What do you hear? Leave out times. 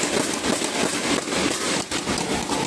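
Crowd of spectators in a large hall clapping and cheering: a dense, steady patter of many hands with voices underneath, for the whole stretch.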